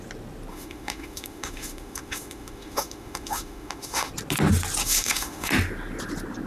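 Baseball trading cards being slid and flicked one by one from the front to the back of a hand-held stack: scattered light clicks and rustles, with two louder snaps about four and a half and five and a half seconds in.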